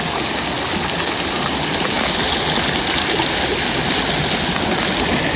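Shallow river riffle running over gravel: a steady rush of moving water.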